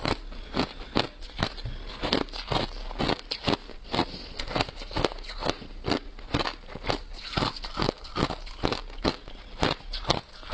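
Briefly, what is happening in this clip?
Crushed ice being chewed close to a clip-on microphone.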